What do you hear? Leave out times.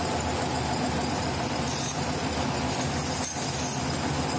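Belt-driven metal spinning lathe running steadily while a long hand-held spinning tool presses a sheet-steel blank into a lamp shade: a steady machine drone with a few sharp knocks.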